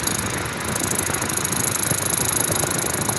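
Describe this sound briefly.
Metal lathe running while a cutting tool turns an aluminium truck engine piston: a steady machining noise with a thin, high, even whine over it.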